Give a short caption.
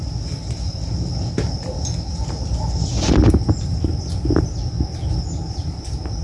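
Outdoor garden ambience: a steady high-pitched insect drone over a low rumble.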